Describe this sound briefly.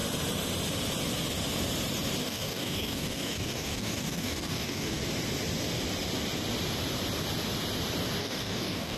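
Waterfall's rushing water.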